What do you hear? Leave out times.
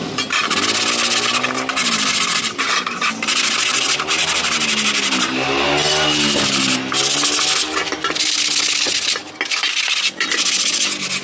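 Sandpaper rubbed back and forth by hand over a sheet-metal cover, a steady rasping scratch broken by short pauses between strokes. The cover is being sanded smooth to prepare it for spray painting.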